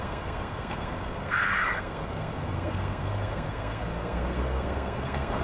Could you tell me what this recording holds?
Content warning
I recorded it in South Queensferry under the bridge near the Forth Railway Bridge, Scotland. On recording, you can hear traffic on the road and gulls and sounds from there. Conversations.
car, cars, conversations, field-recording, road, seagulls, street